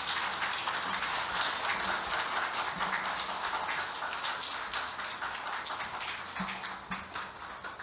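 Audience applauding, a dense patter of many hands clapping that fades toward the end.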